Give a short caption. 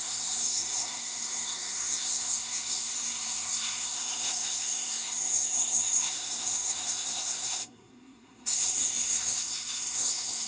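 A steel snap-off utility knife blade grinding against sandpaper on a hard-disk platter spun by the drive's 5400 RPM spindle motor, throwing sparks: a loud, hissing grind.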